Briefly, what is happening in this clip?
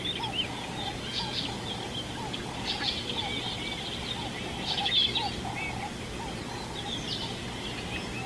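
Several wild birds calling at once.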